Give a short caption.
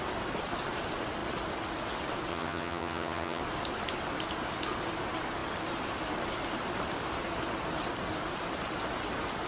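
Steady rain: an even hiss of rainfall, with scattered sharp ticks of single drops.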